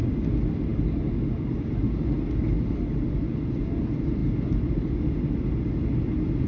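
Steady low rumble of in-flight cabin noise aboard a Boeing 737-800, from its CFM56-7B turbofan engines and the airflow over the fuselage, heard from a window seat over the wing.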